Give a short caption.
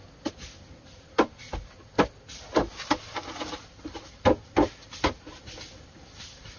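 Irregular knocks, taps and clatter of objects being handled, some sharp and loud, with no steady rhythm. A faint, steady high hum lies underneath.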